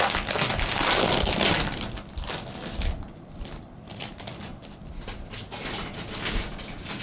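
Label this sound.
plastic packaging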